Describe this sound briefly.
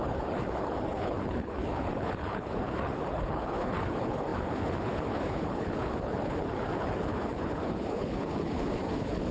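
Steady loud rush of wind over the microphone of a GoPro camera carried on an FPV Raptor radio-controlled plane in flight, with no break or change in level.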